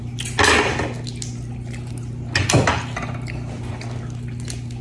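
Dungeness crab shells and plate handled by hand while eating a crab boil: two short crackling bursts, about half a second in and near three seconds in, with a few faint clicks, over a steady low hum.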